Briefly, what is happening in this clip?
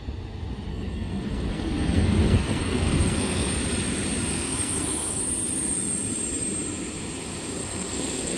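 EP07 electric locomotive and its passenger coaches passing at speed: wheels rumbling over the rails with a steady high-pitched whine.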